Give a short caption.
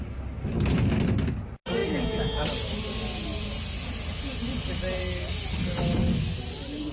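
Pneumatic folding doors of city buses opening and closing in three short clips, with hisses of compressed air over the vehicle's steady low hum.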